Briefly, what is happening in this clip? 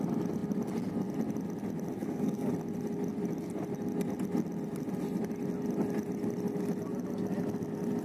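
Jet airliner cabin noise on the landing roll: a steady rumble of engines and rushing air with faint steady tones.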